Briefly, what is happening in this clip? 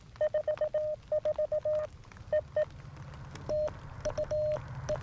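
Morse code (CW) received on 40 m and played through the (tr)uSDX QRP transceiver's speaker as one steady beep pitch keyed on and off.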